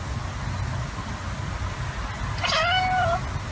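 A tabby cat gives one short, steady meow-like call about two and a half seconds in, over a faint low rumble.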